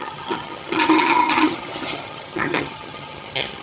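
CFM56-5B N1 speed sensor probe being slid out of its housing by hand: faint handling sounds, with a brief scrape about a second in and a few light metallic clicks.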